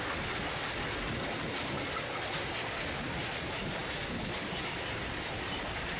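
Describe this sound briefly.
A train passing close by: a loud, steady rush of wheels and wagons with clickety-clack over the rail joints.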